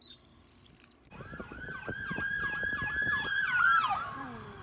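Emergency vehicle sirens, a steady wail crossed by rapid yelping sweeps. They start about a second in, grow loud, and near the end the tone slides down in pitch and fades.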